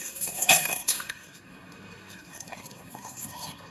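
Ice cubes tipped from a spoon clink sharply into an empty drinking glass, twice in the first second. After that comes a quieter pour of thick pumpkin punch into the glass over the ice, with small splashes.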